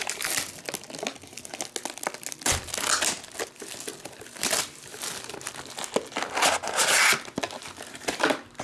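Cellophane shrink-wrap being torn off a Panini Revolution trading-card box and crumpled in the hands, in irregular crinkling bursts, the loudest near the end.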